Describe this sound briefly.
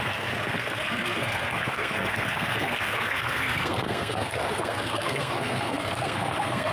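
Shallow stream running over stones, a steady flow of water.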